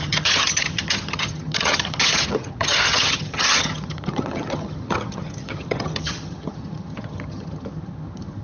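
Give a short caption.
Small plastic building bricks clicking and clattering against each other as they are picked through and sorted by hand.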